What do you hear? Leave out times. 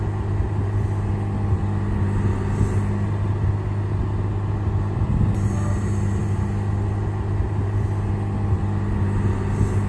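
Workboat's engine running steadily while its hydraulic crane works the grab, lifting and lowering a log. A steady low hum.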